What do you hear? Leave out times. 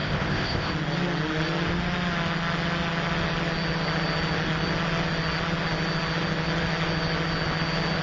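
DJI F450 quadcopter's four electric motors and propellers buzzing steadily in flight, heard up close from the drone itself.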